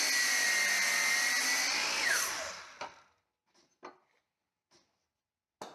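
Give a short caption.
Light clicks and knocks.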